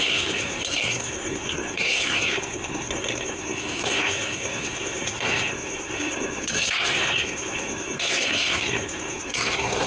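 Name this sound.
stirring pot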